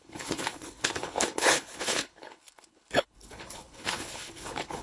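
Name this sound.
packaging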